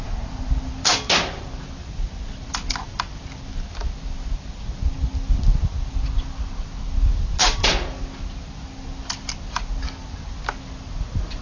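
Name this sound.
air rifle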